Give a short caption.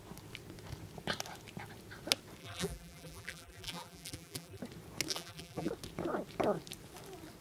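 Small dog crunching and gnawing a duck neck bone treat: irregular sharp cracks and crunches of bone between its teeth, picked up close to the microphone.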